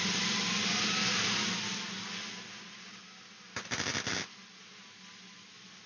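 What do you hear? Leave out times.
Welding arc crackling and hissing in long steady runs.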